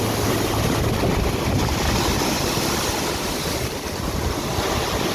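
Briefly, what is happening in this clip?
Steady rushing noise.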